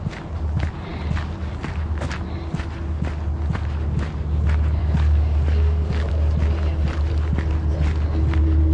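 Footsteps crunching on a dirt and gravel trail at a steady walking pace, a few steps a second. A low steady rumble runs underneath, louder in the second half.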